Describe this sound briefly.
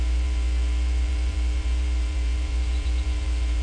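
Low, steady electrical mains hum, unchanging, with nothing else heard.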